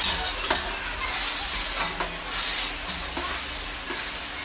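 Coarse-ground moong dal and dry-fruit mixture poured from a steel vessel into a pot of hot sugar syrup: a grainy, hissing rush in waves, with a few short metal knocks of the vessel against the pot.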